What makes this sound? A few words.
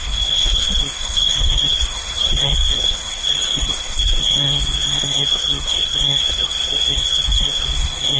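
pulsing tone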